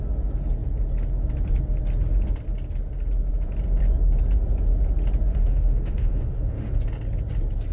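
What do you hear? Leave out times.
Car driving along a road: a steady low rumble of engine and tyre noise heard from inside the car.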